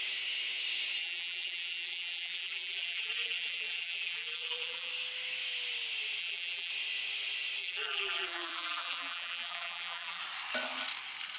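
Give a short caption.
Angle grinder with a wire cup brush scrubbing rust off a cast iron jointer table: a steady whine over a loud hiss, wavering a little as the pressure changes.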